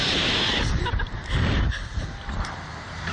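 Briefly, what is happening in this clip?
Screams and laughing yells from riders just launched on a slingshot reverse-bungee ride.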